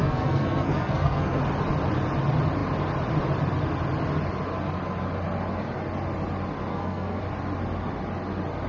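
Frigidaire 6,000 BTU window air conditioner's fan running steadily just after switch-on, a loud rush of air over a low hum. Only the fan is drawing power; the compressor has not yet kicked in.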